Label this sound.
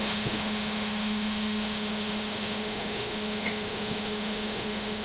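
frying meat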